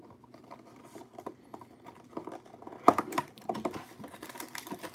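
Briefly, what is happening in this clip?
Trading-card box and packs being handled and opened: scattered taps, clicks and rustles of cardboard and wrappers.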